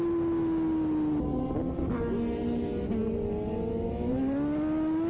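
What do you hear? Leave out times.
BMW inline-four superbike engine under hard acceleration, its pitch climbing and dropping sharply at each upshift.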